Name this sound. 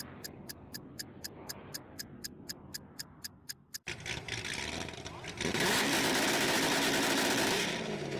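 car exhaust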